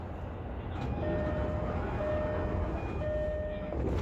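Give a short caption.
Keihin-Tohoku line electric commuter train running, heard inside the front cab: a steady low rumble of wheels on rail.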